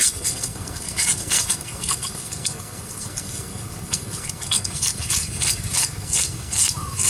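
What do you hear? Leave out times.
Cleaver blade scraping the scales off a climbing perch on a wooden chopping block.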